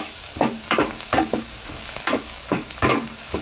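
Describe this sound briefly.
Onions and green chillies frying in oil in an aluminium pot, sizzling while a spoon stirs, with frequent sharp scrapes and knocks against the pot.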